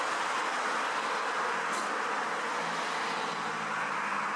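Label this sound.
traffic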